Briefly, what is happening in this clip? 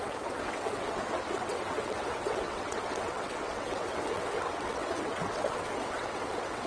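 Forest stream running steadily, a continuous rush of water.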